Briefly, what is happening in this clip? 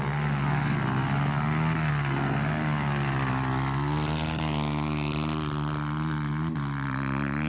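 Small dirt bike engine revving up and down as its rear wheel spins, the bike stuck in deep mud.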